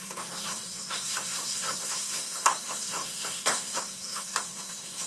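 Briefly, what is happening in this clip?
A spatula scraping and tapping against a kadai at an irregular pace as mashed boiled jackfruit seeds are stirred into the oil, over a light sizzle of frying.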